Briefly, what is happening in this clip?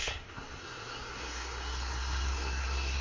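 A few clicks as the leads are connected.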